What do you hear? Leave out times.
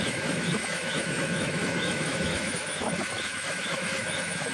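Kaman K-MAX K-1200 helicopter running on the ground during start-up, its turboshaft engine giving a steady high whine over the swish of its turning intermeshing rotors.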